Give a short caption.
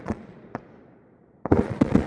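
Fireworks display.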